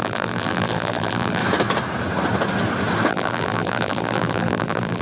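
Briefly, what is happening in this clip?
A 15-inch-gauge miniature railway train running along the track, heard from aboard a carriage: a steady running noise with many small wheel-and-rail clicks.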